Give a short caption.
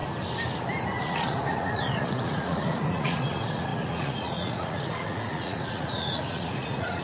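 Forest ambience: many birds chirping and calling over a steady background hiss, with a few longer gliding calls mixed among the rapid short chirps.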